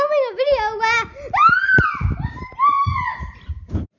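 A young girl's high voice shrieking and squealing playfully without clear words, with one loud drawn-out scream that rises and falls about halfway through.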